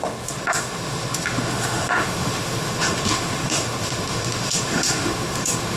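Light, irregular metallic clicks and taps of a small tool against the disassembled Synchro-Compur shutter as its screws are checked, about eight in all, the loudest about two seconds in.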